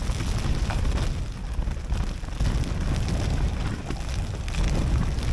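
Strong wind buffeting the microphone in uneven gusts, with scattered taps of rain hitting close by.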